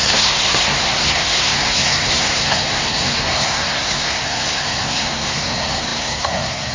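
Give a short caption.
Manganese dioxide–aluminium thermite burning slowly in a clay flower pot.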